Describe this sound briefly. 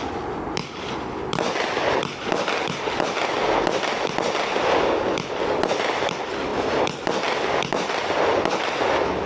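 Brothers 'Wild West' 200-gram fireworks cake firing.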